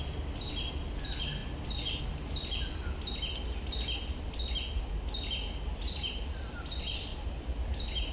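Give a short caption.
Wild birds calling.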